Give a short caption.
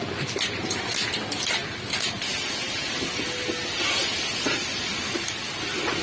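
Eating sounds from a meal of rice and small-snail curry eaten by hand off a steel plate.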